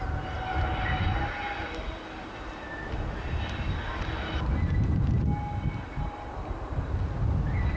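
Class 37 diesel locomotive approaching slowly, its engine a pulsing low rumble that grows louder about halfway through. Thin high-pitched squealing tones come and go over the top, as wheels scrape on the tight curve.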